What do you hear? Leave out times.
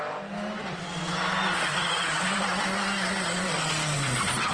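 Several rally cars driven hard one after another, each engine's pitch climbing under full throttle and dropping back at each gear change and under braking.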